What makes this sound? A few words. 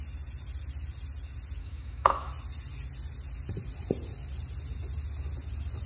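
wood knock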